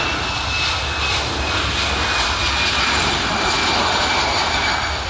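Jet engines of an easyJet Airbus A320-family airliner at takeoff thrust during its takeoff roll: a steady, loud roar with a high whine that slowly drops in pitch.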